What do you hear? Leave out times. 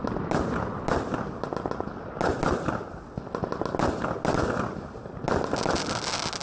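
Tai Pan Rampage 150-shot firework cake firing, its tubes going off in fast, uneven clusters of shots and bangs, with stretches of dense crackling and short lulls between volleys.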